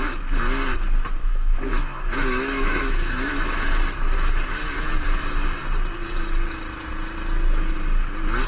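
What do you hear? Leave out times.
Off-road vehicle engine running hard along a rough trail.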